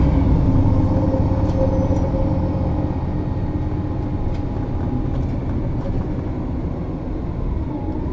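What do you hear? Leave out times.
MAN Lion's City NÜ 273 city bus with a Voith automatic gearbox, its diesel engine and drivetrain running under changing load.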